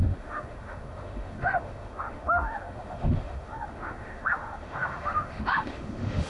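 Snow geese calling: many short, high-pitched honks overlapping from several birds. A few dull low thumps stand out above them.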